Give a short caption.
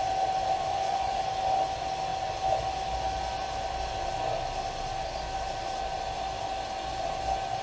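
Hair dryer blowing steadily on high, a constant rush of air with a steady whine, heating a phone's back glass to loosen its adhesive.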